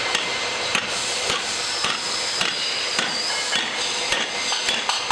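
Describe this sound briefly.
Small hammer tapping on a cast ceiling-fan motor housing.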